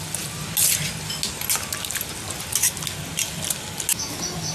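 Raw chicken pieces tipped from a stainless-steel mesh colander into a pot of hot water: scattered sharp clicks and light metallic clinks, over a faint low steady hum.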